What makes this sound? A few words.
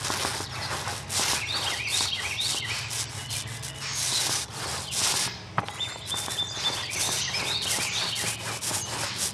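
paint roller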